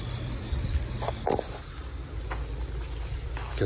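Insects trilling steadily in a high, finely pulsing drone, with one short sharp knock about one and a half seconds in.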